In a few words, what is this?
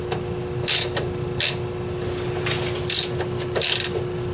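hand tools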